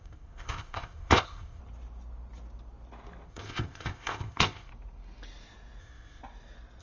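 Hard plastic laptop casing clicking and knocking as the palmrest top case is lifted off the base and set aside. There are a few sharp clicks about a second in and a louder cluster of knocks around four seconds.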